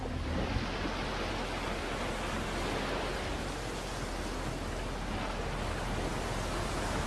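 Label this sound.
pouring water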